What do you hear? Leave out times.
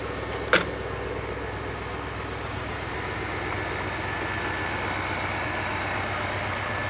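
Jeep CJ5's 327 small-block V8 idling steadily, growing louder as it is approached.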